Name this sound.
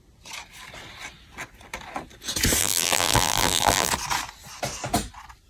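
page turning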